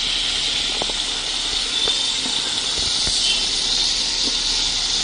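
Duck curry sizzling and steaming in an iron karahi over a wood fire: a steady hiss with a few faint clicks.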